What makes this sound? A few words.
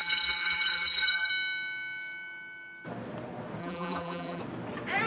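bell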